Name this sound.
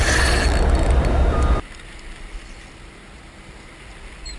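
wind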